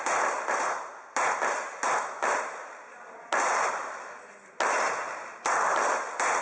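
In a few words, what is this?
handgun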